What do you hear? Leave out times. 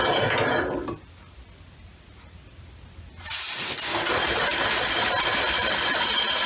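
Home-built compressed-air oval engine running on a workbench, a loud rush of air with fast clattering from the rotating arm.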